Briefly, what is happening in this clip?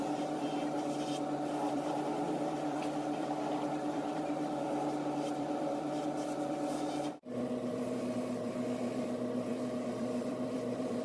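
Shoe-finishing machine's motor and abrasive sanding wheels spinning with a steady hum.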